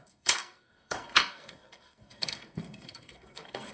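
Sharp clicks and knocks of metal parts as a hard drive is unscrewed, unplugged and pulled from a desktop PC case's drive bay. The two loudest come about half a second in and near one and a half seconds in, with lighter taps after.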